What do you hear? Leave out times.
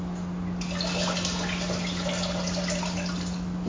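Cooking oil being poured into a Thermomix mixing bowl, a liquid trickle that comes and goes in stretches, over a steady low hum.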